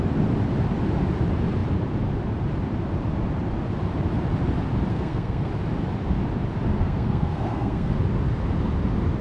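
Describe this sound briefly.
Ocean surf washing over shoreline rocks, mixed with wind buffeting the microphone: a steady noise, heaviest in the low end.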